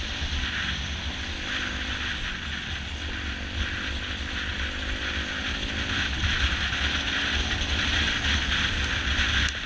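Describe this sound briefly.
Enduro motorcycle engine being ridden hard.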